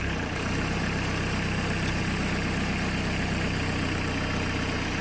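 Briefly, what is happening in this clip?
Homemade tractor's engine running steadily at idle, driving the hydraulic log splitter.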